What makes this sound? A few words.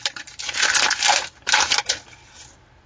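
foil wrapper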